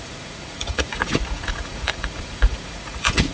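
Small screws and a screwdriver being handled while screws go back into the netbook's plastic case: scattered light clicks and ticks, with one sharper click a little over three seconds in.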